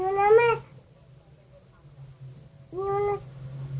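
Two short, high-pitched, meow-like calls: the first about a second long, rising slightly at the start, the second shorter and steady near the end.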